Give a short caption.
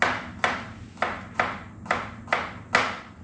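Kitchen knife slicing garlic cloves on a plastic cutting board.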